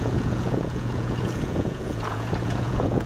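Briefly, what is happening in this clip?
Caterpillar 301.5 mini excavator running, its diesel engine under hydraulic load as the boom and arm are raised.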